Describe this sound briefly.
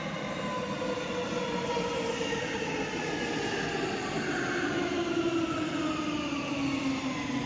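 Metro train pulling into an underground station and braking to a stop, with several electric motor whine tones falling steadily in pitch as it slows, over the rumble of its wheels.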